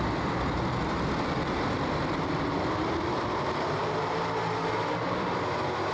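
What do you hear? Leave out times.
Pro Street two-wheel-drive pulling truck's engine running hard under load during a pull.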